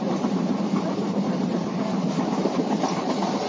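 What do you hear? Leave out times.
Passenger train running steadily over a river bridge, heard from inside a coach at an open window: a loud, even rumble of wheels on the rails with light rattling throughout.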